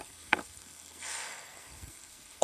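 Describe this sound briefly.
Cubes of raw fatty meat sizzling as they hit a smoking hot black steel wok-shaped pan over a campfire, with a knife scraping and tapping as the pieces are pushed off a wooden board and moved around.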